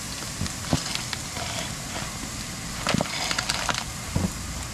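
Corn sizzling steadily as it fries in a pan, with a few knocks and crunches from a half-frozen carton of broth being squeezed and tipped over a measuring cup.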